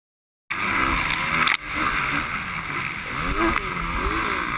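Dirt bike engine revving up and down under a steady rush of wind noise on a helmet-mounted camera. The sound cuts in abruptly just under a second in, with a brief drop in throttle about a second later.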